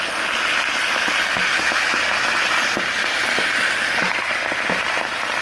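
Water being poured from a bottle into a cauldron of meat, onions and stones cooking over a fire: a steady splashing hiss with scattered small pops and ticks, the pops growing more frequent in the second half.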